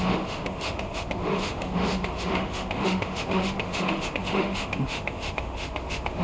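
Trigger spray bottle squirting soapy water onto an air-conditioner evaporator coil's copper return bends, a quick irregular series of short squirts: a bubble test for a refrigerant leak.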